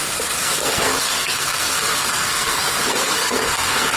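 Hot gingelly (sesame) oil sizzling steadily in a pan as chopped citron pieces are tipped in from a board, with a few soft knocks of pieces and spatula.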